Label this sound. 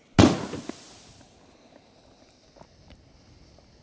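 fireworks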